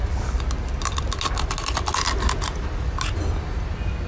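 Sea urchin shell cracking and crunching between teeth as it is bitten open: a quick run of sharp cracks and clicks, the loudest about two seconds in, with one more crack a second later.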